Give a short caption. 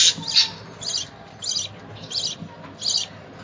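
Budgerigars chirping around a nest of newly hatched chicks: a fast, steady run of short high chirps.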